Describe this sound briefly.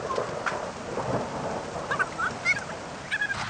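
Outdoor ambience.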